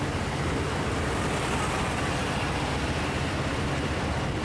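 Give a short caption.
City street traffic.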